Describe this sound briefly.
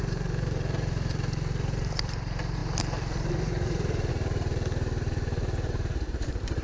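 Motorcycle engine running steadily while being ridden, with a heavy low rumble.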